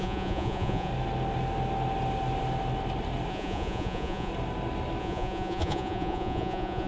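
Bus engine and cooling fan running while the bus drives, heard inside the cabin: a steady rumble under a held whine, which is taken to be the radiator cooling fan. A second, lower whine comes in about four and a half seconds in.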